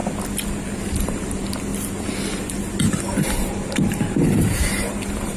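A person drinking a peg of whisky neat: a few gulps and a breath out between about two and a half and four and a half seconds in, with some faint clicks before them.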